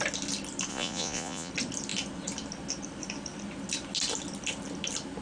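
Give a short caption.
Close-miked chewing of soft green-grape jelly balls: a run of small wet mouth clicks and smacks as the jelly breaks down to a mushy texture.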